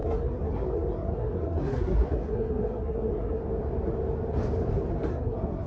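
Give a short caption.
Interior sound of a Scania K280UD double-decker bus on the move, heard from the lower deck: the diesel engine runs steadily under a continuous low road rumble.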